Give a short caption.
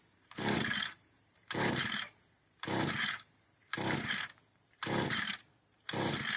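Echo two-stroke string trimmer's recoil starter being pulled: one pull, a pause.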